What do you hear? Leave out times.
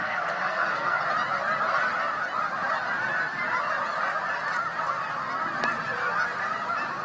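A flock of geese honking.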